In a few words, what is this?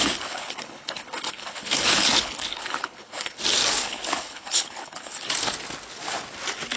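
rustling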